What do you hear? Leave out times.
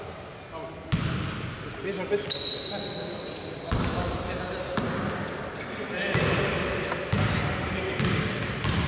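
A basketball bouncing on a hardwood gym floor and sneakers squeaking on the court during play, with players' voices calling out, all echoing in a large hall.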